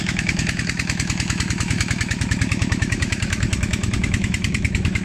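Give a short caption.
An engine running steadily at an even speed.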